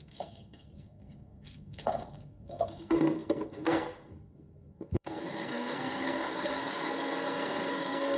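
Panasonic MX-900M blender's dry-mill jar grinding dried chillies into flakes: the motor starts about five seconds in and then runs steadily. Before it starts there are a few scattered clicks and knocks.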